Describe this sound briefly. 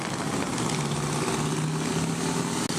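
Motorcycle engines running as a group of cruiser motorcycles rides past, their low pulsing note rising and falling with the throttle.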